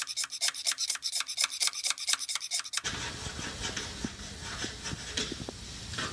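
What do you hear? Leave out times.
Scratchy strokes of drawing work: a pencil making marks on a paper-covered wall.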